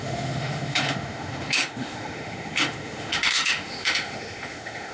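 The latch of a barred metal grille gate being worked by hand: sharp metallic clicks and clanks, several in quick succession about three and a half seconds in.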